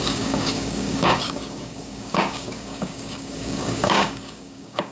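Kitchen knife chopping a tomato on a plastic cutting board: several sharp knocks of the blade striking the board, three of them louder, roughly a second or more apart.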